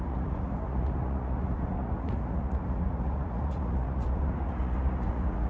ул. Тимирязева, Челябинск, Челябинская обл., Россия - Chelyabinsk, evening, a small traffic of cars, passing people
the square in front of the drama theater, not far from the main square of the city.
Very few people on the street.
Уральский федеральный округ, Россия, 22 February 2020